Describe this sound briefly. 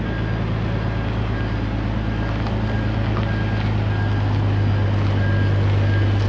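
Heavy diesel engine running steadily, with a faint high beep repeating at even intervals throughout.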